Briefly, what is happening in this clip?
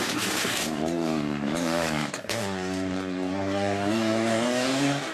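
Peugeot 208 Rally4's turbocharged three-cylinder engine and tyres passing close at speed.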